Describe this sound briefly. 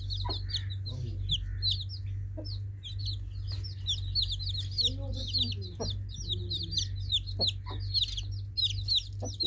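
Newly hatched chicken chicks peeping constantly: many short, high, downward-sliding peeps overlapping, with a few lower clucking calls now and then and a steady low hum underneath.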